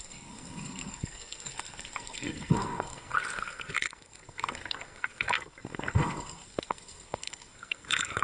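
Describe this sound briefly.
Water gurgling and sloshing around the camera in uneven swells, with many sharp clicks and drips scattered throughout.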